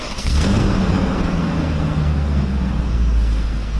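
BMW E39 540i's 4.4-litre V8 engine just started, flaring briefly in the first second and then settling into a steady idle.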